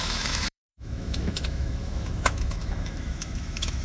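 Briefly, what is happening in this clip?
Bacon sizzling in a frying pan on a gas stove, with a few sharp pops.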